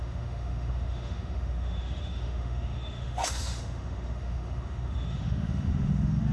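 Driver striking a teed golf ball: a single sharp crack about three and a half seconds in, over a steady low outdoor rumble.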